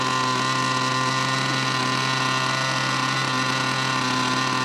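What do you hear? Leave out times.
Methanol-fuelled glow engine of an RC model L-39 Albatros ducted-fan jet running on the ground.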